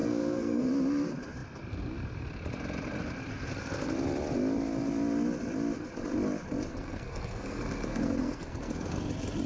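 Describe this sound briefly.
Dirt bike engine running close up under riding load.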